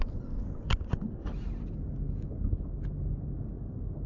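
Steady low wind and water noise around a small fishing boat at sea, with a few sharp clicks and taps in the first second, a short hiss about one and a half seconds in, and one more click about three seconds in.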